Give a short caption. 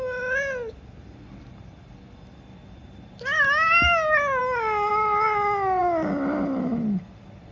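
Domestic cat hissing briefly.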